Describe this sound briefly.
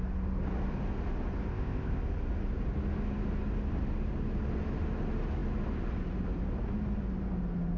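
Honda Civic Si's turbocharged 1.5-litre four-cylinder, fitted with a 27Won W2 turbo, heard from inside the cabin while being driven hard on track.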